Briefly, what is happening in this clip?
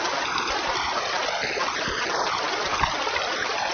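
Shallow river water running steadily over stones close by: a constant rushing hiss.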